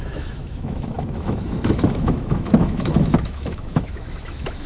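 Knocks and bumps on a small plastic fishing boat's hull and deck as a man climbs over its rod table, several in quick succession in the middle, over a steady low rumble.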